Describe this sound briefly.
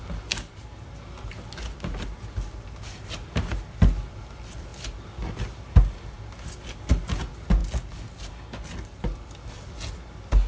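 Stiff bolillo bread dough being kneaded by hand on a work surface: irregular dull thumps and knocks as the dough is pressed and pushed against the table.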